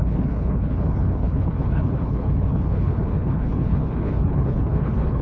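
1997 Pontiac Trans Am WS6's LT1 V8 cruising steadily at low revs, heard from inside the cabin as a low engine drone mixed with road and tyre noise.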